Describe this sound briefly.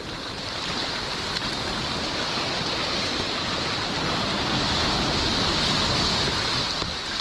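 Surf washing in around a fishing kayak in the shallows: whitewater rushing and churning, with wind buffeting the microphone.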